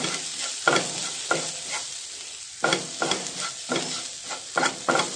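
Chopped onions and ground spices sizzling in a little oil in a non-stick frying pan while a spatula stirs them, scraping and tapping against the pan in irregular strokes, with a brief pause about halfway. The spices are being fried until their raw smell goes.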